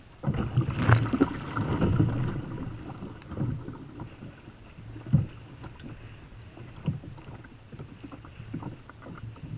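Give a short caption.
Choppy sea slapping against the hull of a Feelfree Lure 13.5 sit-on-top fishing kayak, with irregular knocks and thumps and some wind on the microphone.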